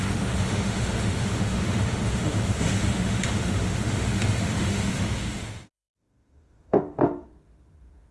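Steady rushing noise over a low hum that cuts off abruptly about five and a half seconds in. About a second later come two sharp knocks, a third of a second apart.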